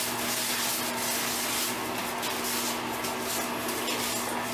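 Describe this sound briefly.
Hands scrubbing a wet Great Dane puppy's coat in a bathtub: soft wet rubbing and light splashing over a steady background hum.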